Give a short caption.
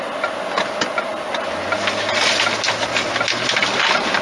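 Car turn-signal indicator ticking steadily inside the cabin over low road noise as the car slows.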